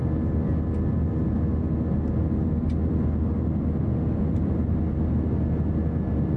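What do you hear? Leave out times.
Airbus A320-200 jet engines heard from inside the cabin during the climb after takeoff: a steady, loud drone with a constant hum and whine.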